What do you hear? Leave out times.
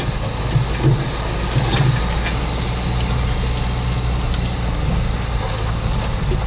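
Dacia Duster crawling along a rough dirt track, heard from inside the cabin: a steady low engine and road hum.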